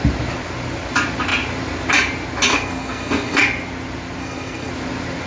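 A dull thump, then about six sharp, irregular metal clinks over a couple of seconds, the last the loudest, as a hand tool and bolt hardware knock against the steel nerf bar mounting bracket being fastened to the truck frame, over a steady low hum.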